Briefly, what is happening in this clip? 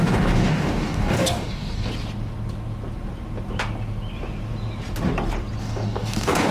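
Heavy metal stove being dragged and shoved onto a truck.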